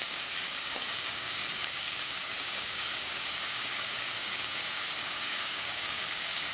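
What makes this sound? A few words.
hiss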